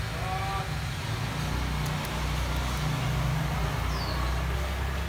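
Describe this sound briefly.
Steady low background rumble.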